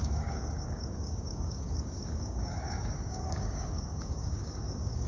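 Crickets chirping in a steady high trill over a low rumble.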